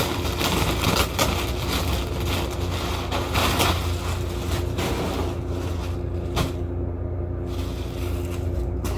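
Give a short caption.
Clear plastic poly bag crinkling and crackling as a sweater is pulled out of it and the bag is crumpled up, with many sharp crackles.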